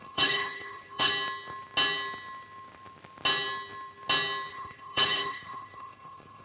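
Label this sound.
bell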